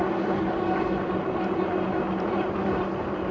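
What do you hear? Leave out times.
Electric bike motor whining steadily over tyre and wind noise on pavement.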